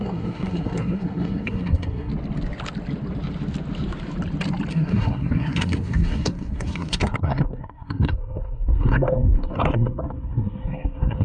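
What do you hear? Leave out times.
Steady noise on the deck of a small outrigger fishing boat at sea.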